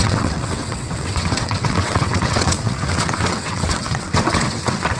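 Nukeproof Mega full-suspension mountain bike riding down a wet, rough trail: a steady rumble of tyres on dirt with rapid clicks and rattles from the bike as it runs over the rough ground.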